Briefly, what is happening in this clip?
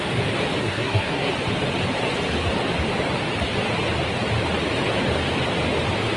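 Small waves washing onto a sandy beach.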